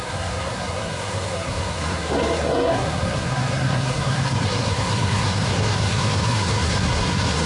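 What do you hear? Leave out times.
Union Pacific freight train's diesel locomotives approaching: a low engine rumble that grows steadily louder.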